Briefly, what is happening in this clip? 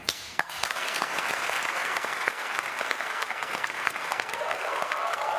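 Studio audience applauding steadily.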